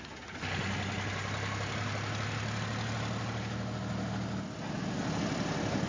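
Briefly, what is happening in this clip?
Sonalika DI 50 RX tractor's diesel engine running steadily under load while pulling a loaded trolley.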